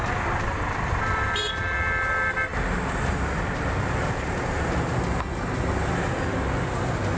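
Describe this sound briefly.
Road traffic rumbling past.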